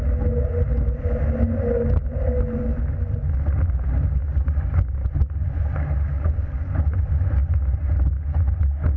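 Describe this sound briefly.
Wind buffeting the microphone and water rushing along the hull of a Shaw 650 sportsboat sailing fast and heeled, with scattered spray hits.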